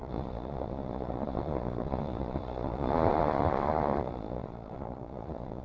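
Wind from a paraglider's airspeed rushing over a GoPro camera's microphone in flight, a steady buffeting that swells louder for about a second past the middle.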